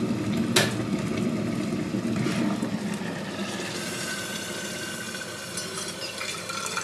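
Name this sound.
water pouring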